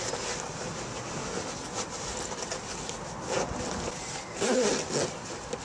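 Textile motorcycle jacket rustling as it is zipped up and its collar fastened: a few short scrapes, the loudest about four and a half seconds in.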